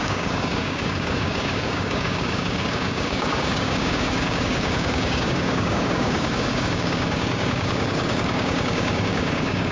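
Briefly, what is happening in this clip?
A small single-cylinder diesel engine on a homemade cart starts up and runs steadily with a fast even beat.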